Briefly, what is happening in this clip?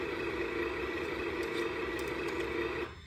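Simulated diesel engine idle from the sound unit of an RC Volvo FH16 truck, running steadily.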